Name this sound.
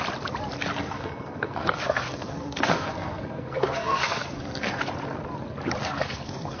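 oar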